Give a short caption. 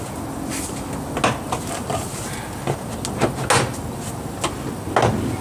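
Hard plastic air filter housing of a BMW 328i being pressed and seated back into place.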